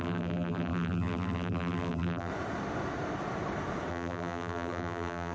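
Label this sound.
snowblower truck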